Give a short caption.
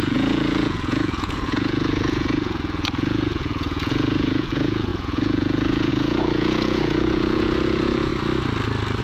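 Dirt bike engine running steadily while the bike is ridden along a rough dirt trail, its note dipping briefly a few times.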